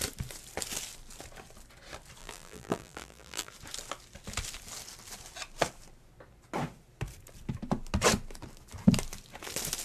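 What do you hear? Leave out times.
Hands handling sealed trading-card boxes: plastic wrap crinkling and tearing, with irregular clicks and a few louder knocks as boxes are set down on the desk.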